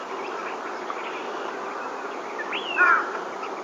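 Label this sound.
birds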